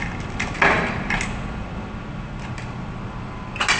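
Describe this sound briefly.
A few sharp clicks and knocks of plates and fruit being handled on a table.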